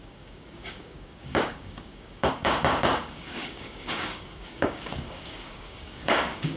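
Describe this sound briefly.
Chef's knife slicing through soft peeled avocado and knocking on a wooden cutting board: sharp single taps.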